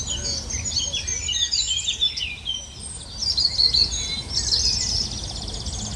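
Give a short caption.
Dense chorus of small songbirds chirping and twittering continuously, many short high calls overlapping.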